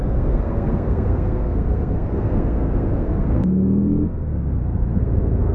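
Buell XB12X's air-cooled V-twin engine running on the move under heavy wind and road noise. Near three and a half seconds in there is a click, then a short rising engine note.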